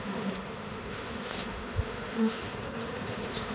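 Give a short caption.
A honeybee swarm hums steadily as the bees fly around and crawl into a hive box, a continuous drone of wingbeats.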